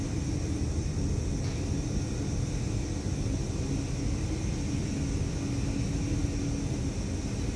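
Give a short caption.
Potain MD569 tower crane running as it swings a hanging steel beam.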